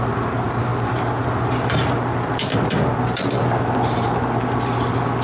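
Metal spatula knocking and scraping against the rim and sides of a steel cooking pot, a run of sharp clicks between about one and a half and three and a half seconds in, as rice is spread over chicken curry. A steady low hum runs underneath.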